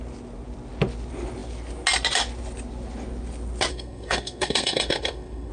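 Stainless steel dosing cup and espresso portafilter knocking together: a few separate sharp metal clinks, then a quick run of about eight taps as the cup is shaken over the portafilter to drop the ground coffee into the basket.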